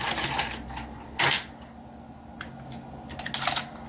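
Clicking of a computer keyboard as a short DOS command is typed, with one sharper, louder click about one and a half seconds in and a quick run of lighter clicks near the end.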